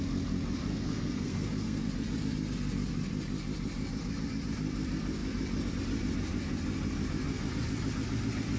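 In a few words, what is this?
motorcycle engine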